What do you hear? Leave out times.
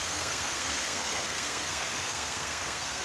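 Fountain water splashing and falling in a steady, even rush.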